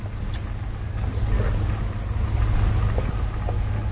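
Open-air background: a steady low rumble with a few faint, scattered clicks and no golf shot struck.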